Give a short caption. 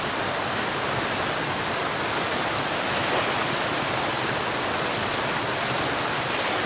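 Waterfall rushing, a steady unbroken hiss of falling water.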